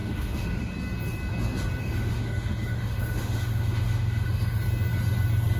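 CSX freight train's boxcars rolling past a grade crossing, a steady low rumble of wheels on rail that grows louder.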